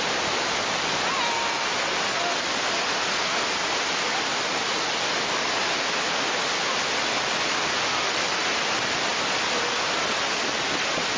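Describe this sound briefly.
Large waterfall rushing steadily over a rock lip: a loud, dense, unbroken roar of falling water.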